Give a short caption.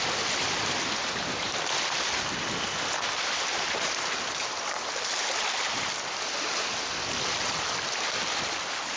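Wind-driven waves from a choppy river washing against the bank, mixed with wind.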